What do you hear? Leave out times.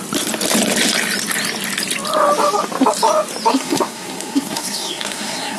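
Chickens clucking in short runs of quick repeated notes, several times.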